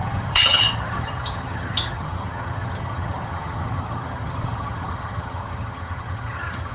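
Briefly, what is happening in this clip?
Rubber mallet tapping a flat chisel set along the glued seam of a small plastic toy backpack, cracking the glue so the back panel comes free.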